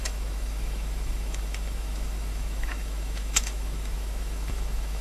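Scattered keystrokes on a computer keyboard, a few isolated clicks with the sharpest about three and a half seconds in, over a steady low hum.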